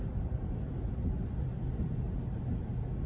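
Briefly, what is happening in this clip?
Steady low rumble of a car driving on a wet road, heard inside the cabin.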